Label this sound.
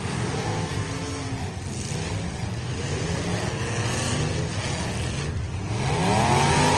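car engine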